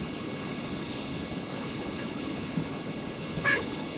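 Calico cat giving one short meow about three and a half seconds in, over steady background noise.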